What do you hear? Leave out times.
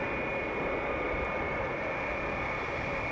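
Turbofan engines of a large military jet taxiing at low power: a steady engine whine in several tones over a low rumble.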